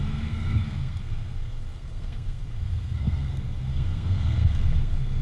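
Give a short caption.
Off-road vehicle's engine running at low revs as it drives slowly over a dirt track.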